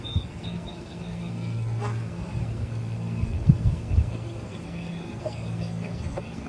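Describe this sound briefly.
A low insect buzz that swells and fades, like a fly hovering near the microphone, over a faint steady chirring.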